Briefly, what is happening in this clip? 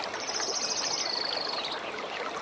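Mountain stream rushing steadily through a rocky gorge.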